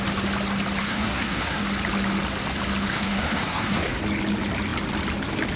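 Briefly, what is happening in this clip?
Small woodland creek running over stones, a steady rush and trickle of water.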